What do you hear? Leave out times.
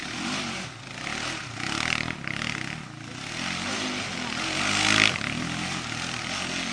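Quad bike (ATV) engine running and revving as it is ridden hard around a dirt track, its sound swelling and fading as it passes close and moves away.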